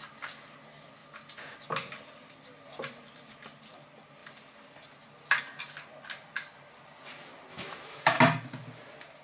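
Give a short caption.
Scattered clinks and knocks of hand tools and small metal parts being handled.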